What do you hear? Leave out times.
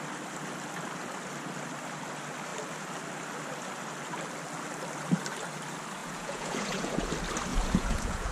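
River current running over a riffle, a steady rushing of water.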